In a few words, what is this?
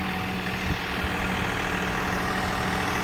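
tractor engine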